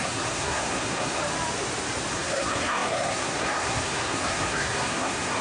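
Steady rush of water from a fountain cascading into a swimming pool, with people's voices calling out over it around the middle and a laugh at the end.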